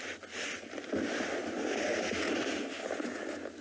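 Dry grass rustling and scraping as a male leopard drags a heavy warthog carcass through it. The rustle grows louder about a second in, then eases off near the end.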